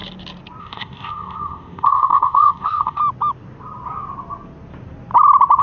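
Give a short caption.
Zebra dove (perkutut) cooing.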